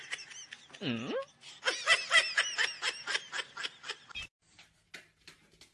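A person laughing in quick, breathy bursts for about five seconds, then breaking off abruptly, leaving only a few faint clicks.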